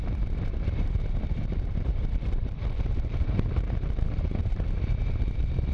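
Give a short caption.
Motorcycle riding at steady speed: a constant rush of wind over the microphone with the engine running underneath, and a faint high whine that drifts slightly in pitch.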